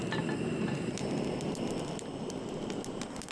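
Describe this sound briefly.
Isobutane canister camp stove burning steadily under a lidded pot of water, a low rushing that eases slightly, with a few sharp light clicks scattered through it.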